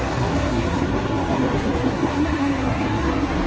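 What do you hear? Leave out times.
Alsthom diesel-electric locomotive (SRT ALD class) approaching and passing.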